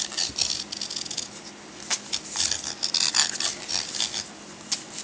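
Tubing cutter being turned around a masking-tape-covered aluminium Maglite body tube, its cutting wheel scoring a ring: quiet, irregular scraping and clicking strokes.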